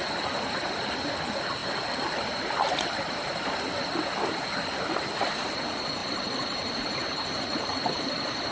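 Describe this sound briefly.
Rocky forest stream flowing and trickling.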